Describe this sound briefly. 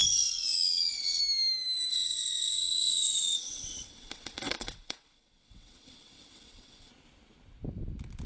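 Small consumer fireworks.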